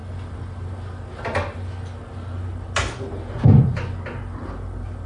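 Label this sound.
wooden cabinet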